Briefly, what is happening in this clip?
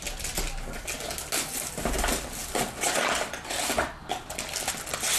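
Foil trading-card packs and their cardboard hobby box being handled: irregular crinkling of the pack wrappers, with sharp taps and clicks as the packs are pulled out and stacked.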